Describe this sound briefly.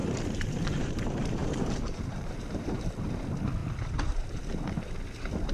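Wind buffeting the microphone as a Trek Remedy 7 full-suspension mountain bike rides a rough trail at speed, with tyre roar and frequent knocks and rattles from the bike over bumps.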